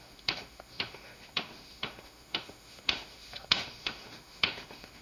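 A pet licking a person's hand: a run of short, wet smacks, about two a second.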